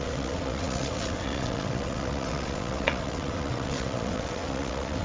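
Steady low background rumble and hum, with one short, faint squeak about two and a half seconds in.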